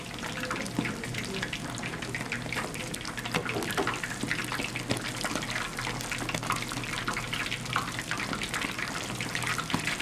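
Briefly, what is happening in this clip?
Flour-coated whole scorpionfish deep-frying in oil at 160 °C, its first fry: a dense sizzle full of fine crackles that grows steadily louder.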